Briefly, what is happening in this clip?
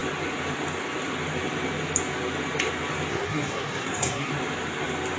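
Gram-flour-coated bread balls deep-frying in mustard oil: a steady sizzle under a low hum, with a few sharp clicks and pops.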